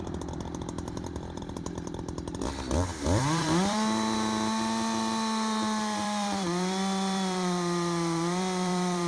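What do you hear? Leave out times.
Two-stroke chainsaw on a portable chainsaw mill ripping a log lengthwise.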